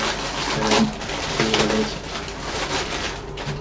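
Plastic packaging crinkling and rustling as it is torn open by hand and a folded garment is worked out of it, loudest about one to two seconds in. Two brief low hums from a person come in about a second in and again shortly after.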